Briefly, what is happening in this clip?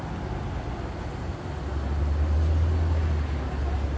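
City street traffic noise.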